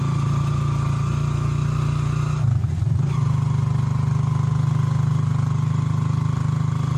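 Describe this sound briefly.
Steady drone of a vehicle's engine running while riding along.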